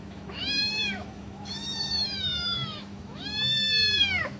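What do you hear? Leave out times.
A litter of five kittens meowing over and over, short high-pitched calls that rise and fall in pitch, often several overlapping: hungry kittens calling for their mother to come and feed them. A faint steady hum runs underneath.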